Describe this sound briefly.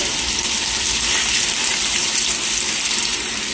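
Tortillas frying in hot oil in a skillet, a steady sizzle, with a few sharp clicks as metal tongs turn and fold them against the pan.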